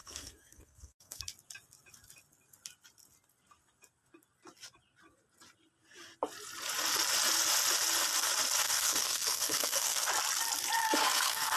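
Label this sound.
grinder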